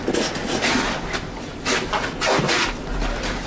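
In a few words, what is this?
sanding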